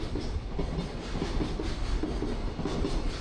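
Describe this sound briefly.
Freight train's wagons rolling past, wheels clattering over the rail joints in a steady run of clicks with a dense rushing noise.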